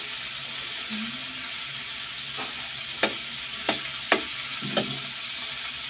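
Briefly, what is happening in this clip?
Chicken pieces sizzling steadily as they fry in a pan.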